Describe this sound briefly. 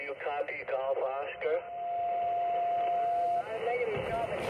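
Xiegu G90 HF transceiver's speaker putting out a weak, garbled single-sideband voice from a distant station on 40 meters, under a steady hiss of band noise.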